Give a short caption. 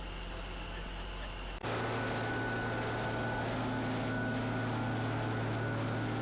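Diesel engine of a large four-wheel-drive tractor running steadily.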